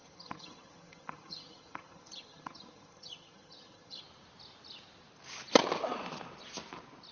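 A tennis ball bounced several times on a hard court, soft even knocks, with faint bird chirps in the background; about five and a half seconds in comes one sharp crack of a racket striking the ball, ringing off the surrounding walls.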